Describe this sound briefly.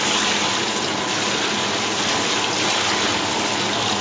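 A thin stream of water running over bassoon key posts and splashing into a sink: a steady hiss.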